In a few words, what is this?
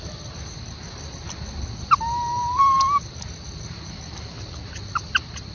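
monkey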